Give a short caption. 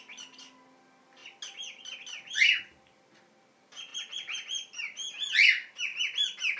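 Cockatiel chattering in quick runs of high chirps, with a few louder calls among them.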